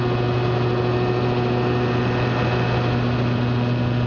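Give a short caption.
Motor of a radio-controlled scale Tiger Moth model biplane running steadily in flight, heard from on board over a haze of wind and airframe noise.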